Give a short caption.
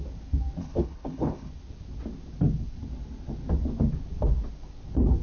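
Irregular knocks, taps and handling noise as a brass shower valve body and its pipes are pushed and worked into line through the hole in a tub/shower surround.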